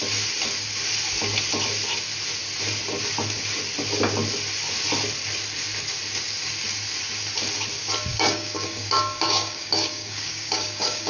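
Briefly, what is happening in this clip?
Spice paste sizzling steadily in hot oil in a wok, with a metal spatula stirring and scraping against the wok in several bouts, the scrapes making the wok ring briefly.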